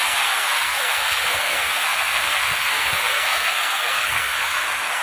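Shallow river water babbling steadily over stones and gravel.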